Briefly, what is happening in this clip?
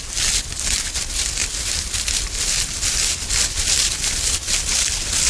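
Wild boars foraging right at the microphone, rooting with their snouts in dry grass and leaf litter: a dense, irregular rustling and crunching, over a low steady hum.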